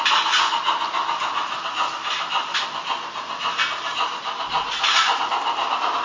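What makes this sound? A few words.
model train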